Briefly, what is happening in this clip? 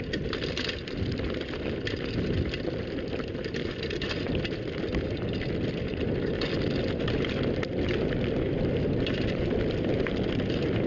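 Mountain bike descending fast on a gravel forest track, heard through a handlebar-mounted action camera.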